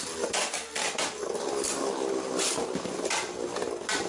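Two metal Beyblade spinning tops whirring steadily in a plastic stadium, with about six sharp clacks as they collide.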